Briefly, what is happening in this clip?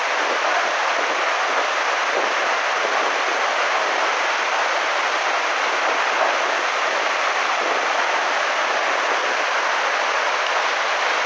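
Muddy flash floodwater rushing in a torrent: a steady, unbroken noise that neither builds nor fades.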